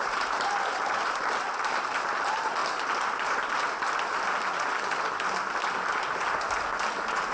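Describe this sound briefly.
Audience applauding, starting suddenly and continuing steadily.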